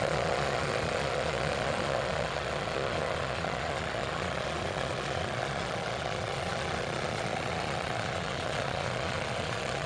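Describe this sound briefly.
Boeing B-29 Superfortress's Wright R-3350 eighteen-cylinder radial engines running at idle with the propellers turning, a steady heavy drone.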